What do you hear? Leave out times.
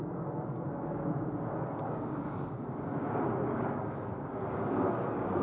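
Boeing 737-800 airliner's CFM56-7B turbofan engines passing low overhead on approach with the landing gear down.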